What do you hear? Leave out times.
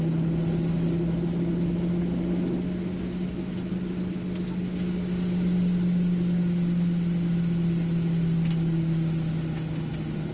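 Boeing 737 engines heard from inside the cabin while taxiing after landing: a steady hum.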